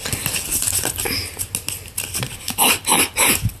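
Handling noise as a cardboard cutout and a plastic toy figure are shuffled against a bedspread: faint scattered rustles and clicks, then three quick loud rustles about three seconds in.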